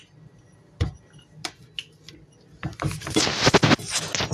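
A few sharp knocks and clicks of things being handled, the loudest about a second in. From about three seconds in comes a loud stretch of rustling and clattering.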